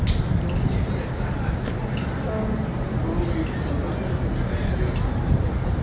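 Outdoor ambience: a steady low rumble with faint, indistinct voices of people nearby and a few short sharp clicks.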